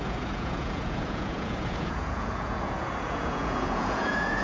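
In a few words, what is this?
traffic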